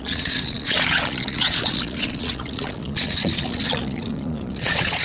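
Small hooked bluefish thrashing at the water's surface beside a kayak, splashing in irregular bursts.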